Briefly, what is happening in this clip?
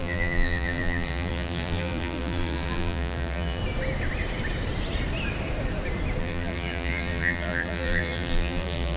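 Wolves howling faintly in the distance: long, low held notes that come and go. Small birds sing thin chirps and trills over them throughout.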